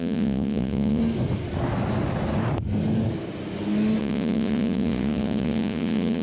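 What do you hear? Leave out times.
Snowmobile's two-stroke engine running at high revs under way.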